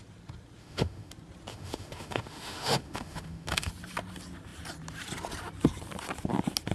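Clear plastic blister packaging and a paper instruction leaflet being handled: irregular crinkling and rustling with scattered sharp clicks and taps as the voltage tester pen is taken out of its plastic tray.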